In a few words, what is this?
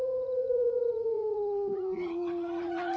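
human howl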